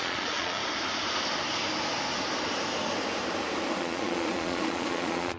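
Boeing 777F freighter's GE90 jet engines running as it moves along the runway: a steady, even rush of engine noise that cuts off suddenly near the end.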